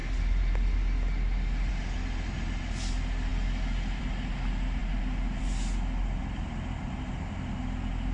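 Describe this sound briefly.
Class 66 diesel locomotive's two-stroke EMD V12 engine running with a steady low rumble as the locomotive moves away along the station track.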